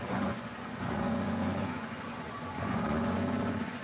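John Deere pulling tractor's diesel engine running hard under load, its note swelling twice.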